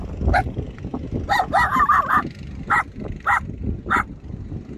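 A dog barking: one bark, a quick run of about four, then three more spaced roughly half a second apart.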